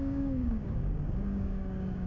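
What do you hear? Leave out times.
Kawasaki Ninja ZX-6R 636's inline-four engine running at steady revs under way.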